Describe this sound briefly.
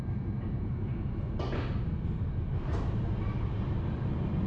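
MARTA rapid-transit railcar running at speed, heard from inside the car: a steady, loud low rumble of wheels on rail.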